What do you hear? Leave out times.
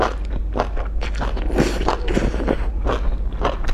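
Close-miked eating: biting into and chewing a crisp pan-fried flatbread sandwich stuffed with sausages, with continual crunching and chewing.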